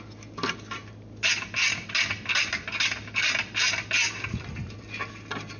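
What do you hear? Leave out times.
Hand tools on a rusty catalytic converter's heat shields and band clamp.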